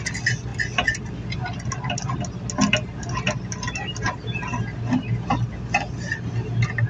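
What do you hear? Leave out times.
Ratcheting screwdriver clicking in quick, irregular runs as screws are driven back into a C-frame exhaust fan motor during reassembly.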